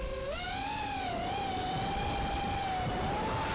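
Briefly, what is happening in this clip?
5-inch FPV quadcopter's brushless motors and propellers whining, the pitch rising and falling with the throttle.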